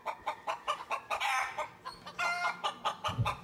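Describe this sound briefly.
Clucking and squawking calls.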